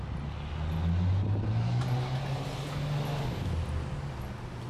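A passing vehicle: a low engine hum with a rushing noise that swells to its loudest one to three seconds in, then fades.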